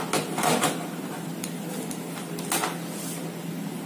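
Sharp plastic clicks and taps from a multimeter and its test probes being handled against a circuit board, several in the first second and a few more spread out later. A faint steady low hum runs underneath.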